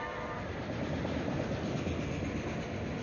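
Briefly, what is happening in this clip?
Freight locomotive horn sounding a series of long blasts.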